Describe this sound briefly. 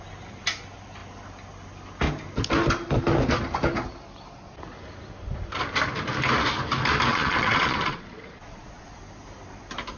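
Glass marbles rolling and clacking along a wooden marble-run course, in several separate bursts.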